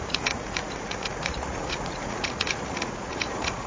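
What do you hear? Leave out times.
Riding noise picked up by a bicycle-mounted camera: a steady rush of wind and tyres on asphalt.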